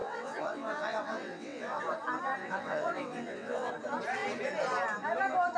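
Overlapping chatter of a crowded group of people talking at once, many voices mixing together.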